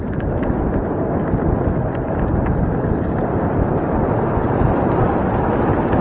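Wheels rolling over a gravel and dirt road, with a steady low rumble of wind on the microphone and scattered small ticks from loose stones.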